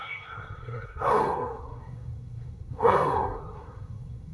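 A woman's sharp exhales of effort, twice, about two seconds apart, one with each rep of a dumbbell squat and overhead press.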